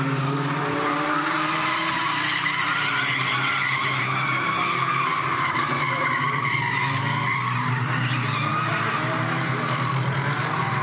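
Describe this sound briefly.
Engines of several small hatchback race cars running hard around a short oval, their pitches rising and falling as the drivers accelerate and lift off, overlapping continuously.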